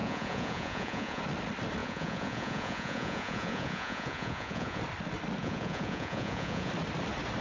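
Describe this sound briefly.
Festival fireworks: a dense, continuous barrage of firecracker bangs so close together that they merge into one steady rumble.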